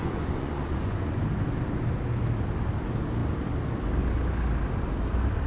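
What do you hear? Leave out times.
Road traffic.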